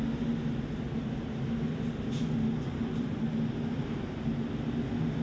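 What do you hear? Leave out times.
Steady low rumble of wind around the top of a lighthouse, with a few faint clicks.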